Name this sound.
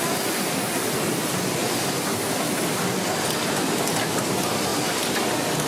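factory machinery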